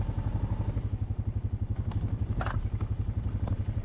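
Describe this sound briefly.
ATV engine running steadily while the machine rides along a snow trail.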